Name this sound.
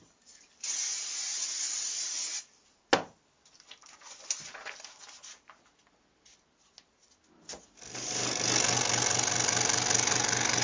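scroll saw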